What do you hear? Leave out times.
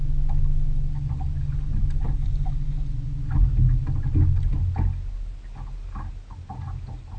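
Water lapping and slapping against a bass boat's hull under a constant low rumble, with scattered small clicks and knocks from the deck and fishing gear.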